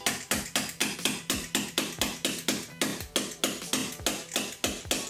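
Small hammer tapping a plastic wall anchor into a drilled hole in drywall: quick, even strikes about four a second.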